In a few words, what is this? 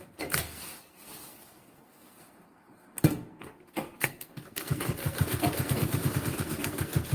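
sewing machine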